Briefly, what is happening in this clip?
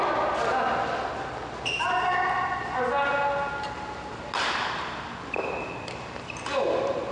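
Badminton play in a large hall: sharp racket strikes on the shuttlecock and footfalls on the court, repeated irregularly through a rally and ringing in the room, with players' voices between shots.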